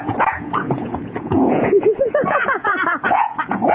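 A dog barking and yelping over and over, with water splashing.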